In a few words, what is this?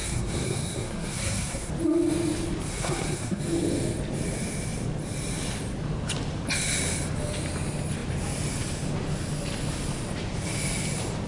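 rubbing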